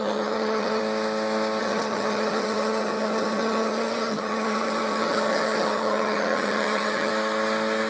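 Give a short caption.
Tofaş sedan's engine held at high revs in a long burnout, spinning its rear tyres on the tarmac.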